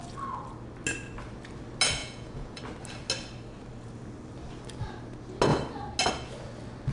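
A metal fork clinking against a dinner plate, about six sharp ringing clinks. The loudest come about two seconds in and again halfway through.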